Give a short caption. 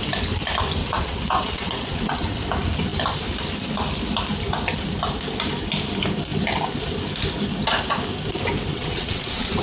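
Chopped onions sizzling as they hit hot oil in a kadai and are stirred with a spoon.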